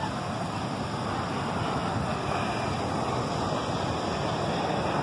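Steady rushing roar of jet aircraft, slowly growing louder, mixed with the wash of breaking surf.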